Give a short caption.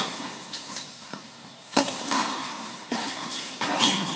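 Tennis balls struck by rackets and bouncing on an indoor hard court.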